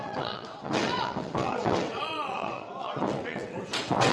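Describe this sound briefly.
Wrestlers' bodies slamming onto the ring mat in a string of heavy thuds.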